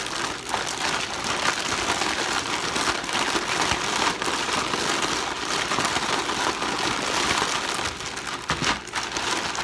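Zip-top plastic bag crinkling and rustling as chunks of onion, jalapeño and mini bell pepper in olive oil are shaken around inside it to coat them; a continuous rustle that eases briefly near the end.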